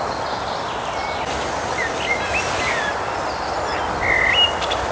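Outdoor background noise, a steady hiss, with a few short bird chirps in the middle and another bird call near the end.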